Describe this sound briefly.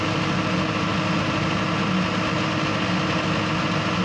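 Tow-behind leaf vacuum and the dump truck pulling it, running steadily at the curb: a continuous engine and fan drone with a few held tones and no pauses.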